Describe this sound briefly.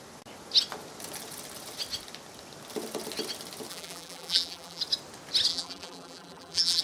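Swallows twittering around their nest.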